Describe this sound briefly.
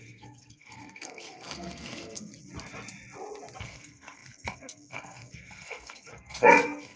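Dogs barking and whining faintly in the background.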